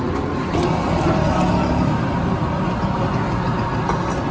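Steady hum of street traffic, engines running with a low rumble.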